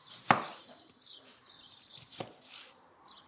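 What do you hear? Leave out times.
A kitchen knife slicing a tomato on a plastic cutting board.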